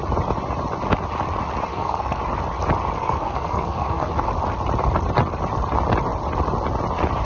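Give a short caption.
Voltbike Yukon 750 fat-tyre e-bike rolling along a gravel road: a steady low rumble of the tyres on loose gravel, with scattered sharp clicks of stones and small rattles.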